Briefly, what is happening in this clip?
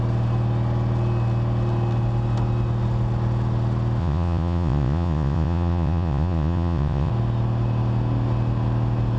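Heavy wrecker's diesel engine running steadily with a deep, even hum while its winch pulls the ditched semi tractor.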